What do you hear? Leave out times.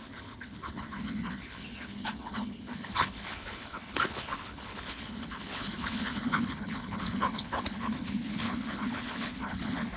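Labrador puppies play-fighting in grass: dogs panting, with scuffling and short knocks as they wrestle.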